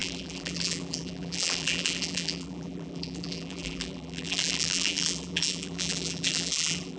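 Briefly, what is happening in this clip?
Dried Italian seasoning shaken from a plastic shaker jar into a measuring spoon, with the ring of plastic measuring spoons clacking. It comes as three bouts of quick rattling and clicking.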